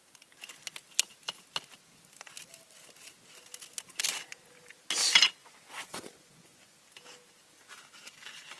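A rocker pizza cutter pressing down through a pizza and scraping and knocking against a metal pizza pan, in a series of short scrapes and clicks; the loudest scrape comes about five seconds in.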